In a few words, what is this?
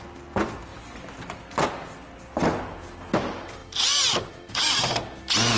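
cordless drill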